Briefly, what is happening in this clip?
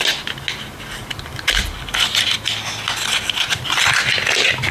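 A cardboard mascara carton being opened by hand: the paper box rustles and scrapes, with small clicks and crinkles as the flap is worked open.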